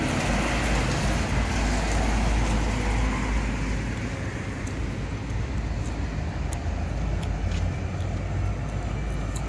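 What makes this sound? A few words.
car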